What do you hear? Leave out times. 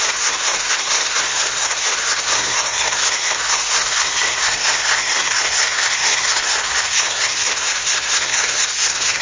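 Small high-speed electric hobby motor driving a 3D-printed plastic gearbox and walking-leg linkage, a steady whir with the plastic gears and joints rattling fast.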